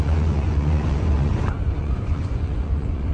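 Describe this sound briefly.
Steady low rumble of vehicle noise.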